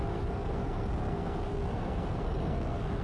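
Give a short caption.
Maserati heard from inside the cabin at close to top speed, about 300 km/h in sixth gear: a loud, steady drone of engine, wind and road noise with several unchanging tones, holding a constant flat-out speed.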